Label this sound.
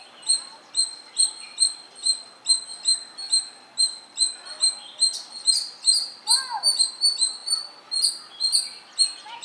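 animal chirp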